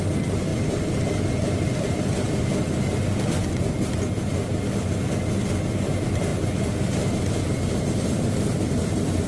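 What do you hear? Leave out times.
Steel wheels of a pedal rail bike rolling along the rails: a steady, loud rumble with a faint thin high whine over it.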